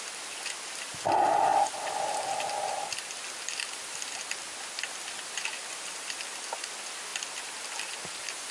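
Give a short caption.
Underwater sound picked up by a camera in its housing.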